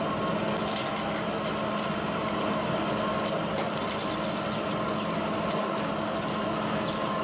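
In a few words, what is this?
lathe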